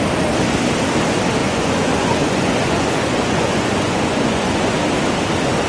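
A waterfall in full spring flood: a steady, loud rush of high whitewater pouring over the falls.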